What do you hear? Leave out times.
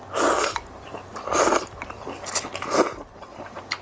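A person slurping thin noodles and spicy broth, with wet chewing and small mouth clicks.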